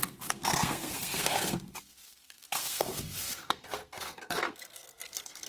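Scissors slitting the packing tape on a cardboard box, with cardboard scraping and rustling for about two seconds. After a short pause come light clicks and rubbing as the plastic cap on a fog machine's fluid tank is handled.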